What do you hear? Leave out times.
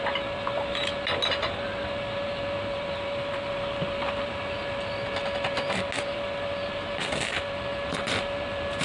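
Stick (arc) welding on steel: the arc crackles and sizzles in short spells, stopping and restarting several times, over a steady hum.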